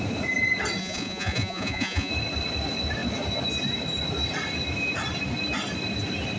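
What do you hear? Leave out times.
WDG4 diesel-electric locomotives, with EMD 16-cylinder two-stroke engines, running as they roll slowly past, with a steady high-pitched wheel and brake squeal over the low engine rumble and scattered wheel knocks as the train brakes into the station.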